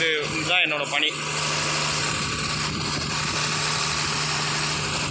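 Engine of a truck-mounted loader crane running steadily, with a low, even hum.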